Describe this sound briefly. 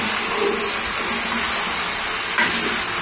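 Sausages and cubed potatoes sizzling steadily as they fry in a pan, stirred with a wooden spoon; three short knocks of the spoon against the pan.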